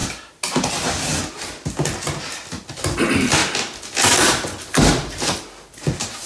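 Box cutter slicing along packing tape on a cardboard box, a scratchy rasping, then the cardboard flaps being pulled open with two louder tearing rips about four and a half seconds in.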